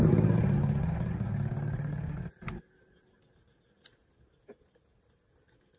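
A loud, low rumbling rush that cuts off abruptly about two seconds in. Then it is quiet, with scattered light clicks and small splashes as twigs and leaves are raked and pulled out of shallow floodwater.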